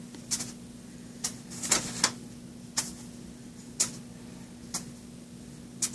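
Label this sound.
clock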